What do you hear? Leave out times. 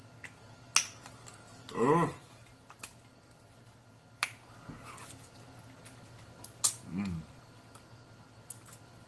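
Close-miked eating sounds: irregular wet mouth smacks and lip clicks while chewing pig's feet and sucking hot sauce off the fingers.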